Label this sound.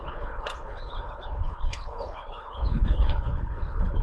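birds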